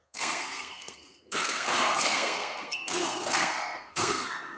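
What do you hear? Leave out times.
Badminton rally.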